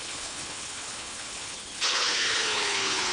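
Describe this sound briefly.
Corded angle grinder with a coarse sanding disc grinding down the edges of a PVC pipe hook.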